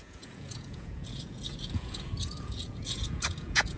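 Light jingling and clicking from the ankle bells of a zebu bull as it is walked on a rope, with a few sharper clinks near the end.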